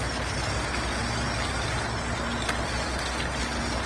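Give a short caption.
1/16 scale radio-controlled M113A2 model running, a steady low engine-like drone with a constant hum.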